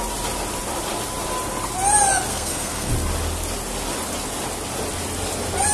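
Two short calls from a macaque monkey, each rising and then falling in pitch, about four seconds apart, over a steady background hiss.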